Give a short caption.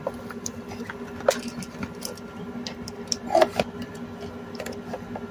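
Scattered light clicks and taps of small objects being picked up and handled, irregular rather than rhythmic.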